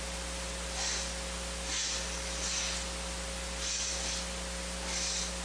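Steady electrical hum over a constant hiss, with short airy puffs of hiss coming roughly once a second, seven in all.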